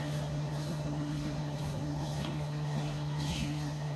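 A steady low machine hum from running kitchen equipment, with a few faint light rubs and clicks as a paper towel wipes leftover chocolate off a metal guitar cutter.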